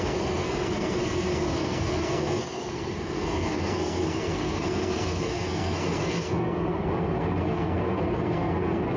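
Compressed-air gravity-feed spray gun hissing as it lays down single-stage yellow paint, over the steady hum of the paint booth's air flow. The hiss stops for a few seconds about six seconds in, then resumes.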